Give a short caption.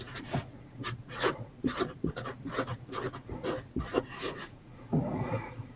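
Felt-tip marker writing on paper: faint short strokes in quick, uneven succession as letters are written one after another.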